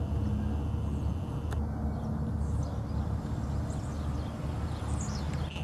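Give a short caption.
Steady low wind rumble on the microphone.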